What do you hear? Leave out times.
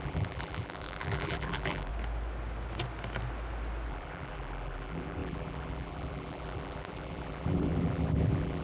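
Heavy rain pouring onto wet pavement and puddles in a steady hiss, with low rumbles of thunder.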